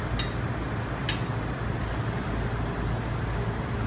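Steady low hum of commercial kitchen machinery, with two faint clicks of a metal spoon against the sauté pan in the first second and a half.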